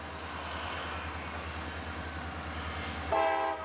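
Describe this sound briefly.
CSX diesel freight locomotives passing a railroad crossing.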